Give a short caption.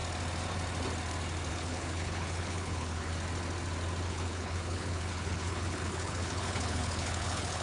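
A heavy vehicle's diesel engine running steadily with a deep, even hum.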